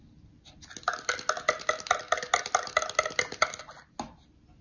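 A die rattling inside a clear cup as it is shaken hard, a quick run of clicks with a ringing, glassy ring, for about three seconds. Then a single knock as the cup is set down on the table.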